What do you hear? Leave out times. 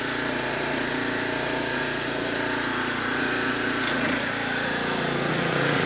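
A pressure washer's small engine running steadily after starting.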